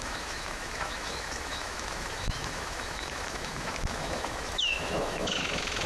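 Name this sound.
rain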